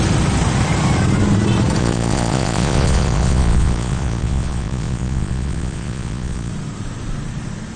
Bunyi no.4 mobil start dan ambient
Car, Engine